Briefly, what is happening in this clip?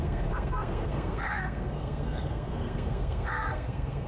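House crow cawing.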